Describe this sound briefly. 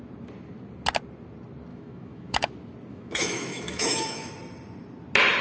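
Metal clinks and clanks as a tin can, a can opener and a stainless steel pot are handled on a table: three short sharp double clicks.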